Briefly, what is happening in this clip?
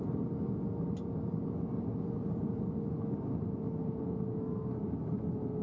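Cabin noise of an Airbus A320-214 heard from a seat over the wing on descent: a steady rush of airflow with the hum of its CFM56 engines.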